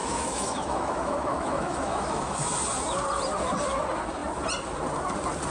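A large flock of laying hens clucking and calling together in a continuous overlapping chatter.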